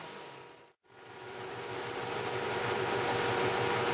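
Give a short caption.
ProCharger-supercharged GM LS V8 on a chassis dyno making a full-throttle pull.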